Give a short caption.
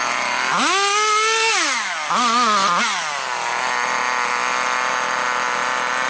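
Two-stroke chainsaw revved in a series of short bursts, each rising and falling in pitch.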